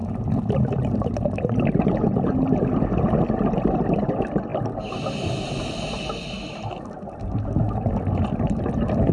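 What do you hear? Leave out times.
Scuba diver breathing through a regulator underwater.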